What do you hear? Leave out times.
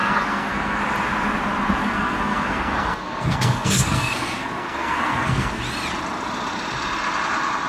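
Steady vehicle and road noise heard from inside a stationary car, with a couple of louder swells. After a sudden cut, outdoor sound from a roadside wheel change, with many short clicks and knocks from tools and wheel work.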